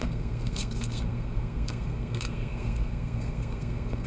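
Glossy trading cards being flipped through by hand: a handful of light, sharp clicks of card against card, about five in all and irregularly spaced, over a low steady hum.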